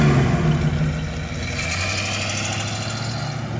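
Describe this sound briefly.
A fuel-injected 350 cubic-inch small-block Chevrolet V8 idles steadily.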